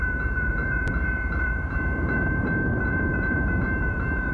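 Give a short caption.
Railroad grade-crossing warning bell ringing steadily over low wind rumble.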